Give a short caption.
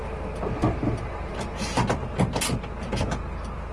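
Road and tyre noise of a car travelling along a highway, with oncoming vehicles rushing past now and then.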